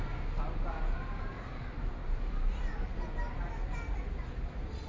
Taipei City, Taiwan - soundwalk
Traffic Sound, Noon break a lot of people walking in the road ready meal, Walking in the streets, Various shops sound, Construction noise